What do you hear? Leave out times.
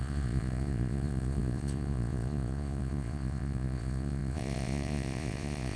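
A chainsaw cutting through a log under load.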